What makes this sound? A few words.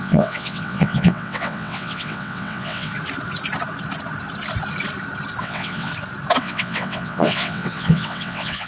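dishwashing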